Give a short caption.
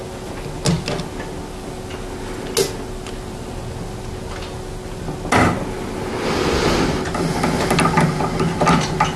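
Scattered small metal clicks and taps of manicure nippers and their clamp holder being positioned against a sharpening machine's disc.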